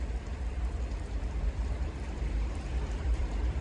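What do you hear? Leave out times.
Outdoor ambience in poor weather: wind buffeting the microphone as a low rumble, over a faint, steady hiss.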